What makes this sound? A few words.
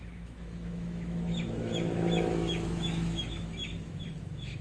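bird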